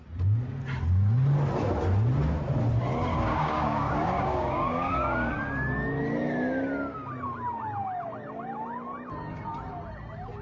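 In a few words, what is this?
police siren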